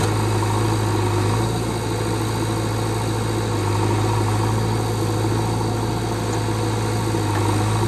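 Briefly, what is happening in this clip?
Diesel engines of a JCB 3DX backhoe loader and a farm tractor running steadily with a constant low hum.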